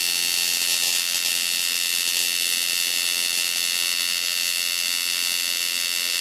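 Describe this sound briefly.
TIG welding arc brazing cast iron with silicon bronze rod.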